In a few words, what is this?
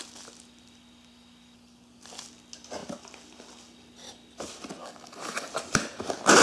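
plastic packaging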